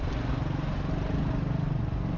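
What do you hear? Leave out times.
Motorbike engine running steadily while riding, under a heavy low rumble.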